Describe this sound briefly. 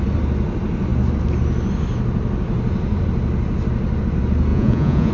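City transit bus engine heard from inside the bus, running at a low steady drone.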